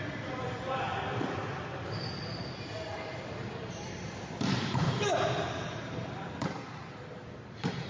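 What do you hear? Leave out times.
Scattered thuds and slaps on a gym's sports-court floor, each ringing on in the large hall.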